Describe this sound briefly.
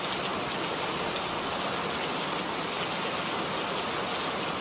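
Steady rain, an even hiss with faint scattered pattering ticks.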